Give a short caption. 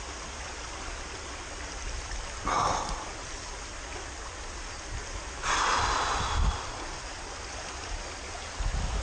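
A hooked chub splashing at the surface as it is played on a fly rod and drawn into a landing net, over the steady rush of a small stream. A few short splashes stand out.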